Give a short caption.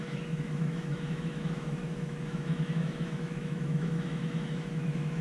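Steady low mechanical hum of an indoor training hall, with a faint steady higher tone above it and no knocks or impacts.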